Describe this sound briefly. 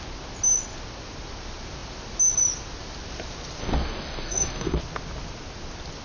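High, thin whistles of a hazel grouse decoy call.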